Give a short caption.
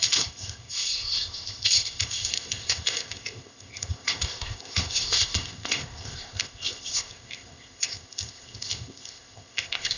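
Scattered small clicks, taps and rustling as gloved hands fit a MacBook Pro logic board into its aluminium top case.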